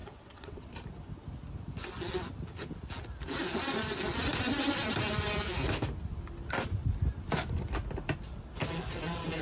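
Cordless DeWalt drill/driver driving a screw into a junction box. The motor runs in spurts from about a third of the way in, with a few sharp clicks between runs.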